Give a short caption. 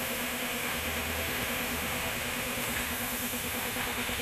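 Steady hiss of paint being sprayed onto a steel frame, over a steady motor hum.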